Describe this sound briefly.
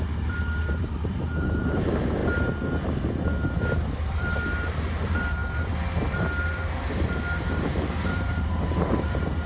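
Diesel earthmoving machines at work.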